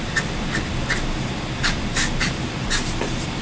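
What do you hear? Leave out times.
Fountain pen nib scratching faintly on paper in a series of short strokes as figures are written and boxed.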